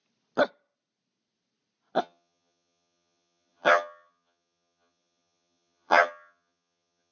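A young corgi giving single sharp barks, four of them spaced a second and a half to two seconds apart: play barks, the dog asking to play.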